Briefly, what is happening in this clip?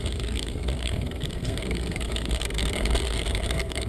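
Felt Edict Elite mountain bike rolling along a rough gravel track: a steady rushing rumble of tyres and moving air on the camera, with many small rattles and knocks from the bike over the stones.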